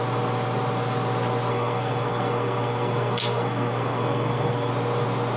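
Steady machine hum and hiss of a small room, with one short, sharp click a little past halfway through.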